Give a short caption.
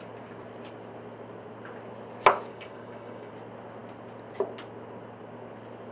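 Kitchen knife slicing an onion on a cutting board: two single knocks of the blade on the board.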